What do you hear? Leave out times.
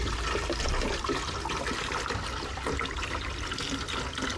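Water running from a hose, pouring into and over clear plastic fish containers and splashing into a basin as they are rinsed.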